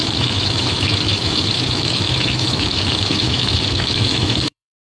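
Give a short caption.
Breaded chicken skewers sizzling in a pan of hot frying oil.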